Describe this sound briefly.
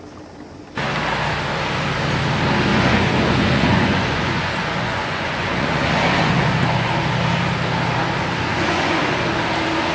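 Steady rush of hurricane rain and wind.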